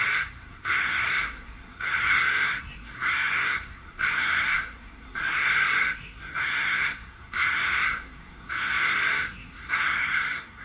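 Crow cawing: a steady series of about ten caws, roughly one a second.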